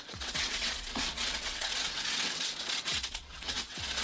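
Thin white wrapping paper in a sneaker box crinkling and rustling as it is unfolded and pulled back by hand, a continuous dense crackle of quick paper ticks.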